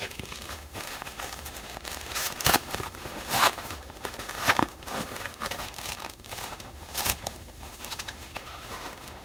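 A plastic mailer bag being torn open and crinkled by hand, continuous rustling with a few sharp, louder rips.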